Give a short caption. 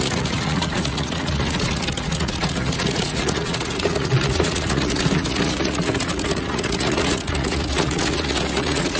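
Hail drumming on a car's roof and windshield, heard from inside the car as a dense, rapid, unbroken clatter over a low steady hum.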